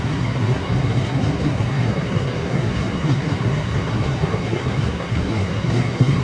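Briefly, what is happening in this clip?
Freight train of bogie hopper wagons rolling past on the track: a steady rumble of wheels on rail, with occasional light clicks.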